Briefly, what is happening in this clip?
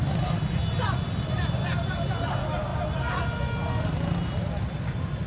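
Busy street traffic: a steady low rumble of motorcycle and car engines.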